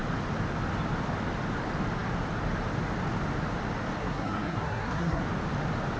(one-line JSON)
{"title": "Pempelfort, Düsseldorf, Deutschland - Düsseldorf, Münstertherme, swim hall", "date": "2013-01-14 08:30:00", "description": "Inside an old, classical designed public swim hall. The sound of the empty hall ventilation and heating system and the silent gurgle and splishes of the water in the pool.\nIn the distance accents and voices of workers who clean the place.\nThis recording is part of the intermedia sound art exhibition project - sonic states\nsoundmap nrw -topographic field recordings, social ambiences and art places", "latitude": "51.24", "longitude": "6.78", "altitude": "43", "timezone": "Europe/Berlin"}